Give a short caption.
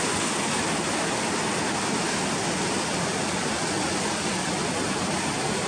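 The Sapta Koshi river in flood at danger level, its water rushing steadily past the barrage. The sound is a continuous, even rush of moving water with no let-up.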